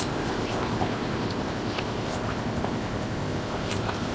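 Steady wash of sea surf and wind, with a few faint clicks and ticks over it.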